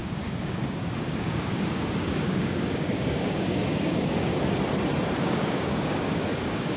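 Pacific surf breaking and washing up a beach: a steady rushing noise that swells a little toward the middle and eases near the end.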